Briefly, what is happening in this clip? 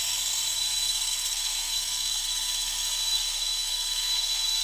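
Small electric drill running steadily with a high whine as it drills out the stripped screw of a car key fob.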